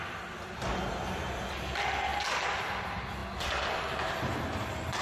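Roller hockey play in a rink: several sharp knocks of stick and puck striking each other and the boards, each ringing out in the hall's echo.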